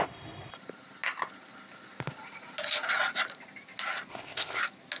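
A steel bowl clinks against a curry pot as fish pieces are tipped into the curry, and then a spoon scrapes around the pot as it is stirred. There are a few sharp clinks, then repeated scraping in the second half.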